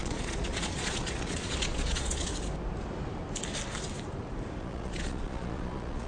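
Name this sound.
paper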